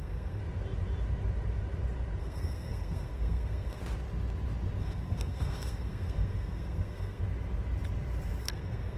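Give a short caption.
Road vehicle driving along: a continuous low rumble of engine and road noise.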